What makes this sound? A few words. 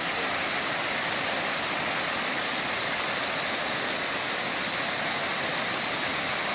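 waterfall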